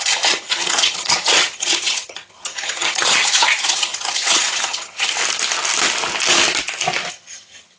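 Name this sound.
packaging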